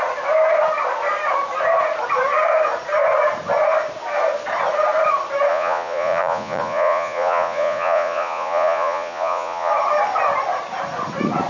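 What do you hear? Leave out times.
A pack of rabbit hounds baying as they run a rabbit's trail, many voices overlapping in an unbroken chorus.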